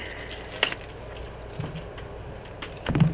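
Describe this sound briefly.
A cardboard product box handled close to the microphone: a few faint clicks.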